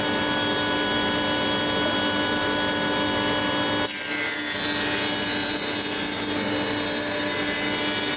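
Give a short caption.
Planer-thicknesser motor running steadily: a constant hum with several steady tones.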